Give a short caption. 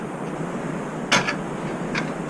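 Scattered light clicks and snaps as a 3.5-inch floppy disk drive is handled and its sheet-metal cover is pried off.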